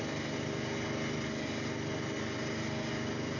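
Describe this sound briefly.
IPSO 25 lb commercial front-loading washing machine running a hot wash: a steady motor hum, with water and suds churning in the turning drum.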